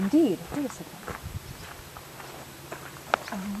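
Short snatches of a person's voice: a brief utterance at the start and another short sound near the end that holds low and then rises. A sharp click comes just before the second one.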